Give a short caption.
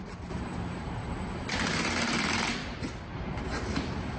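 Cordless impact driver hammering on the bolts of a split power-wheelchair wheel rim.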